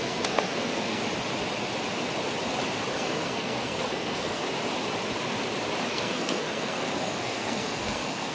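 Mountain stream rushing steadily over rocks: an even hiss of flowing water with no distinct splashes.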